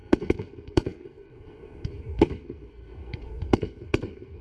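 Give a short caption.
Aerial firework shells bursting.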